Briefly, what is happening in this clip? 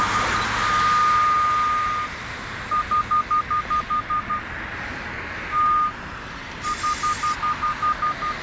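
Radiodetection RD8200 cable and pipe locator receiver sounding its locate tone over a buried ductile iron water main.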